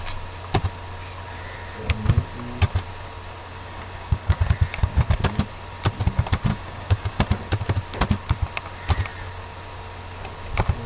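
Computer keyboard typing: irregular, quick key clicks over a steady low hum.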